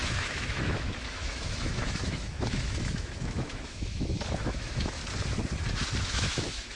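Mountain bike descending a dirt trail at speed: heavy wind noise on the microphone over the rolling of knobby tyres on dirt and leaf litter, with the bike rattling over bumps in many short knocks.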